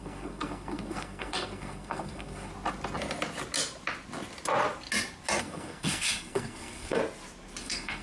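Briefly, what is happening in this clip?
Hand screwdriver tightening self-tapping screws into the wooden brace of an Ikea Nordmyra chair frame: irregular small clicks and knocks of the tool and wood.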